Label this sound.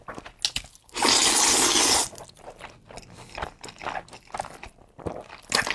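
eating noodles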